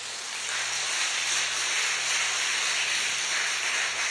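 A large congregation applauding, a dense, steady clapping that grows a little louder after the first second.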